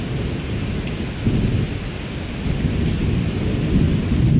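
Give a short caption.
Rolling thunder.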